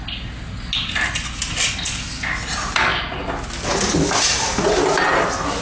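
Scattered knocks and clinks as a glass whiskey bottle and a banjo are handled around a porcelain clawfoot bathtub, with a sharp clink about three seconds in and a cluster of knocks and rattles between four and five and a half seconds.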